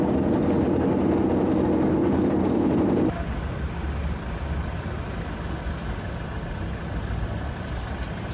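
Bus cabin drone: a steady engine and road hum. It cuts off abruptly about three seconds in, giving way to a quieter, steady low street rumble of traffic.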